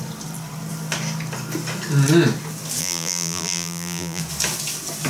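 People chewing pizza: soft, scattered mouth and chewing clicks over a steady low hum, with a short voiced 'mm' about two seconds in.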